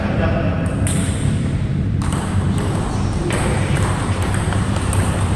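Table tennis ball being played in a rally: sharp clicks as it strikes the paddles and the table, spaced irregularly about a second or so apart.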